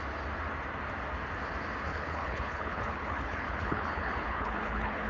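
Steady outdoor background noise: a low rumble under an even hiss, like distant traffic.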